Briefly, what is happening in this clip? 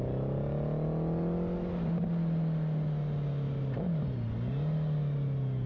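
Sport motorcycle engine heard from on board while riding on a highway, with wind noise.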